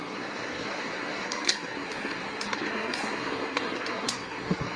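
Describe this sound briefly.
Steady whirring hiss, as of a room fan, with a few light clicks and taps from plastic packaging being handled.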